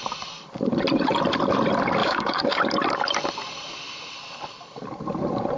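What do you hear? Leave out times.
A scuba diver breathing through a regulator.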